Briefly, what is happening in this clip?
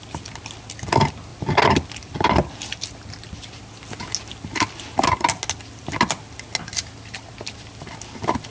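A pit bull gnawing and crunching on a large beef bone.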